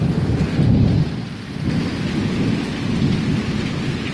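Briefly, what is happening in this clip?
Thunder rumbling over heavy, steady rain.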